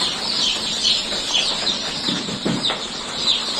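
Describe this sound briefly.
A large flock of day-old chicks peeping constantly in the brooder, many high-pitched chirps overlapping without a break.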